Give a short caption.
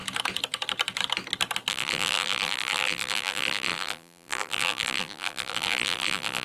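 Typing on a Matrix Falcon mechanical keyboard with stock Cherry MX2A Brown tactile switches, an aluminium case and Keykobo Miami Dawn keycaps.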